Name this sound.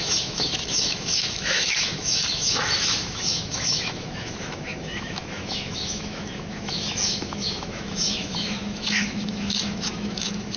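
ambience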